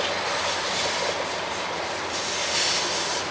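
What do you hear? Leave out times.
Diesel locomotive GL107 hauling a container train, approaching and passing close by: engine running and steel wheels rolling on the rails.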